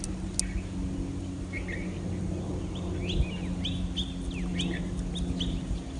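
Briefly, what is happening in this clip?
Scattered bird chirps and calls over a low steady hum.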